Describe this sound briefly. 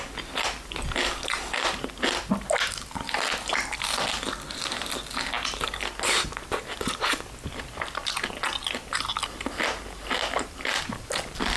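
Crunching and chewing of crispy pata, deep-fried pork knuckle with crackling skin.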